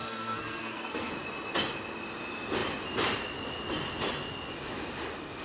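R160A New York City Subway train pulling out and receding down the track. Its wheels give a few sharp clacks over the rail joints, about one a second, between roughly two and four and a half seconds in, over a steady running rumble with a high, steady squeal.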